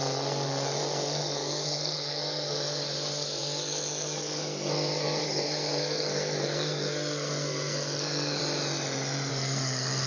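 Turbocharged diesel engine of a pulling tractor running flat out under load as it drags a weight-transfer sled, a steady low drone with a high whine above it. Right at the end the revs start to drop off as the pull ends.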